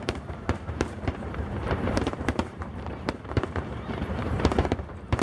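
Aerial firework shells bursting in quick succession: a dense run of overlapping sharp bangs and crackles over a continuous low rumble.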